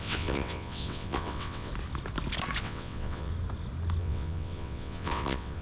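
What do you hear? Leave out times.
Tennis balls struck by racquets and bouncing on a hard court during a doubles rally.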